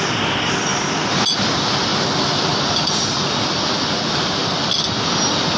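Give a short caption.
Metal lathe running, its motor and gearing giving a steady mechanical noise.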